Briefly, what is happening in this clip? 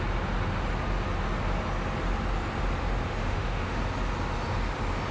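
Farm tractors' diesel engines running steadily at idle: an even low hum under a constant broad hiss.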